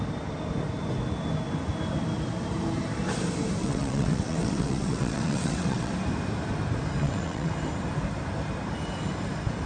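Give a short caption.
Southern Class 377 electric multiple unit moving slowly along the platform: a steady low electric hum with the rumble of its wheels on the track, and a few sharp clicks along the way.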